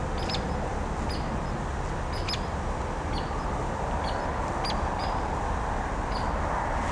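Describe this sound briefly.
Small birds chirping, short high calls at irregular intervals, over a steady hum of outdoor background noise.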